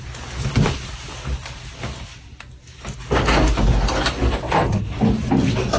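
Household knocks and rustling in a small tiled room: one sharp knock about half a second in, then a run of clicks, knocks and rustles from about three and a half seconds in.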